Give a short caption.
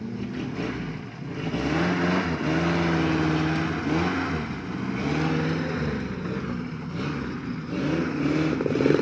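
Suzuki Jimny 4x4's engine revving up and down again and again under load as it climbs a steep, muddy slope.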